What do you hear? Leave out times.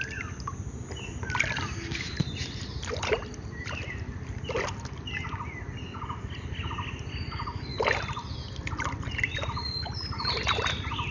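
Birds calling.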